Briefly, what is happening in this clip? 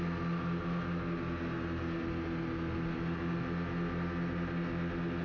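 Twin 40 hp outboard motors running steadily at speed under a boat, an even engine drone that holds one pitch throughout, over a rushing hiss of wind and water.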